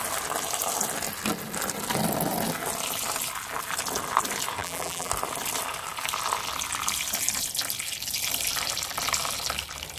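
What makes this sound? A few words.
pouring liquid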